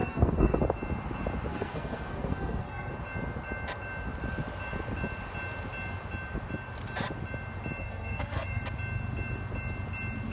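Approaching freight train led by GE diesel-electric locomotives, heard at a distance as a low rumble that grows louder near the end. Wind buffets the microphone at the start, and faint steady high tones sit over the rumble.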